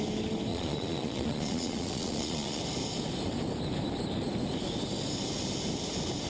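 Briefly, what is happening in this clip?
Steady rush of wind and road noise on a camera mounted low on the outside of an R35 Nissan GT-R at speed.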